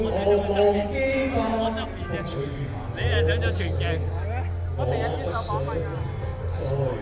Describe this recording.
event activity of the Tiananmen Square protests, A Hong Kong students are singing, Sony PCM D50 + Soundman OKM II